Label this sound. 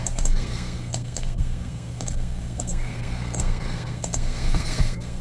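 computer mouse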